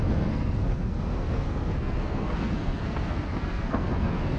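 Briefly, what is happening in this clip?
Steady rush and buffeting of wind over the camera microphone on a hang glider in flight, strongest in the low end.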